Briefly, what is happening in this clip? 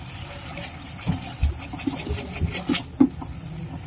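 Sugar-and-water syrup simmering in a stainless steel pan, with light bubbling. Throughout, a silicone spatula stirs the syrup with scrapes, small sharp clicks and knocks against the pan.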